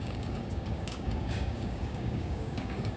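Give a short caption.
Interior of a moving VR Intercity train carriage at speed: a steady low rumble of the wheels on the track with a faint steady whine.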